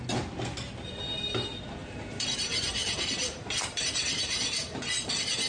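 Metallic clinking and clatter with scattered knocks, getting busier about two seconds in.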